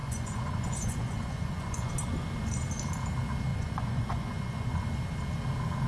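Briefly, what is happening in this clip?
Light, scattered clicks and rattles of plastic action figures being handled.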